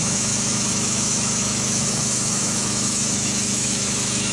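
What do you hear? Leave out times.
Kärcher pressure washer running steadily, its motor and pump humming under the hiss of the water jet as the wand rinses snow foam off a car's paint.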